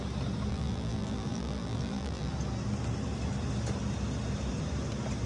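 Workshop machinery running with a steady low drone that does not change.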